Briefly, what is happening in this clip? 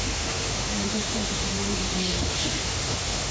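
Steady outdoor background noise.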